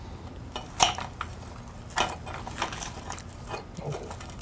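Knife and fork clinking and scraping against a plate while cutting into smoked ribs, a scatter of separate clicks with the loudest about a second in.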